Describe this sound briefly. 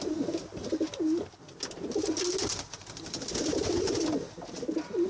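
Homing pigeons cooing in their loft, a run of low, wavering coos, with rustling and small clicks mixed in throughout.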